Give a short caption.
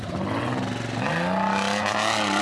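Off-road 4x4's engine revved hard again and again, its pitch swelling up and falling back several times as the vehicle works across a muddy slope.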